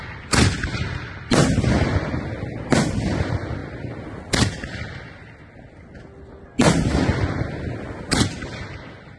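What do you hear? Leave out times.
7-inch aerial firework shells being fired from a rack and bursting overhead.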